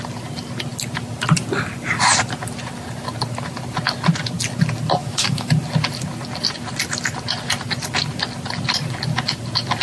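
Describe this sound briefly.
Close-up chewing of spicy grilled beef intestines (makchang and gopchang) and seaweed rice balls: soft, wet mouth sounds and small smacks.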